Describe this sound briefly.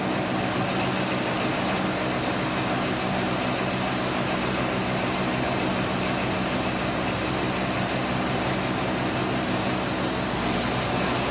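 Heecon transporter machine running steadily while conveying used rockwool substrate slabs out of the greenhouse gutters into a container.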